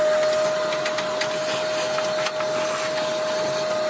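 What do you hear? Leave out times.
Shop vacuum running with a steady motor whine as its hose sucks loose dirt out of a car's engine bay.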